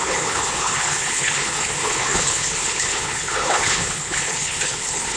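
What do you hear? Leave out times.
Mutton pieces sizzling in hot oil and garlic-ginger paste in an aluminium pressure cooker as they start to fry.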